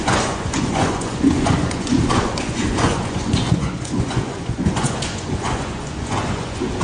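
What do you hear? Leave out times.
Hoofbeats of a Hanoverian gelding trotting on soft arena footing.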